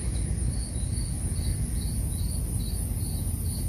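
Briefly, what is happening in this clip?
Background insects chirping.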